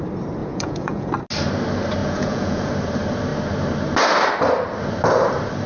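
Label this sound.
pistol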